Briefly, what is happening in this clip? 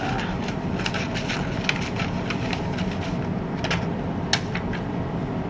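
Sheets of vellum and paper being handled and shuffled, giving scattered rustles and crinkles, over a steady low background rumble.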